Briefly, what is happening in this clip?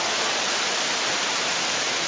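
Man-made display waterfall pouring off rockwork and splashing into a pool: a loud, steady rush of falling water.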